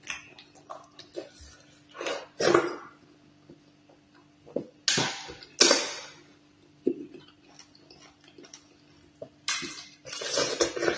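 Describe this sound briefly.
Close-up mouth sounds of eating fufu and slimy ogbono soup by hand: irregular wet chewing, lip smacks and finger-sucking, in clusters with short pauses between, over a faint steady hum.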